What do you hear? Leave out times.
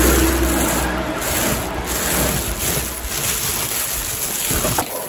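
Rice grains rustling and hands brushing over a cotton cloth as the rice is spread out by hand to dry.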